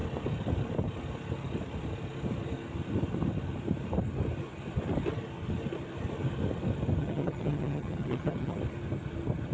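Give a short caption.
A motor vehicle's engine running steadily while driving along a rough dirt road.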